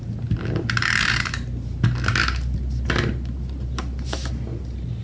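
Snail adhesive tape runner rolled across paper in several short strokes, the longest about a second in, laying down adhesive.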